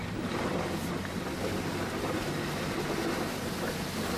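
A car running along the road at night, heard from inside the cabin: a steady rush of tyre and road noise over a low engine hum, building in the first second and then holding even.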